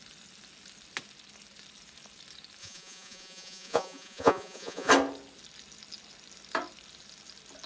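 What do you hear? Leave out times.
Sausage patties sizzling steadily in a cast-iron skillet.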